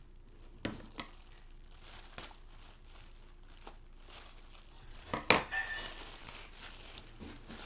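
Packaging crinkling and rustling as a bike helmet is unwrapped by hand, with scattered crackles, a sharp snap about five and a half seconds in, and busier crinkling after it.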